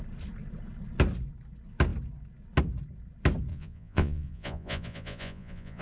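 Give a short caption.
Irregular knocks and thumps on the boat floor as a freshly landed coho salmon is handled in the landing net, over a steady low hum.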